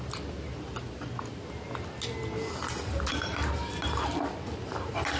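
Metal spoon scraping and clinking against a small glass dessert bowl: a quiet start, then a run of sharp clinks in the second half.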